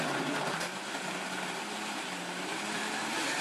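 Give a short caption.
Blender pureeing a thick smoothie of leafy greens, frozen coconut and fruit while a tamper is pushed down through the lid.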